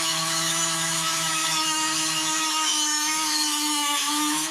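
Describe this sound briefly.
A high-speed handheld rotary tool with a cutting wheel runs steadily, grinding through a seized brass shower-valve bonnet nut to cut it off. Its whine dips briefly in pitch several times as the wheel bites into the metal, over a constant grinding hiss.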